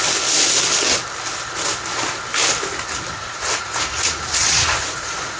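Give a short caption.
Thin plastic carrier bag rustling and crinkling as lettuce is pulled out and its leaves handled, in several short bursts.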